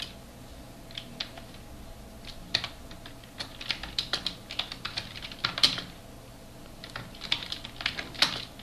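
Typing on a computer keyboard: key clicks in quick, irregular runs with short pauses between them.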